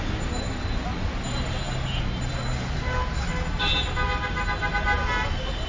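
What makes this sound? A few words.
road traffic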